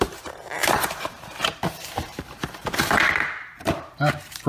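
A cardboard frozen-meal box being handled and opened and the plastic-wrapped bowl slid out: scattered clicks with rustling and crinkling of cardboard and plastic film, loudest about a second in and again about three seconds in.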